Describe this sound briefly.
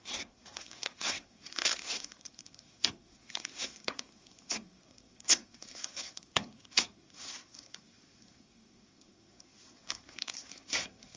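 Glossy slime being kneaded and pressed by hand, giving irregular sticky pops and crackles in clusters with short pauses between.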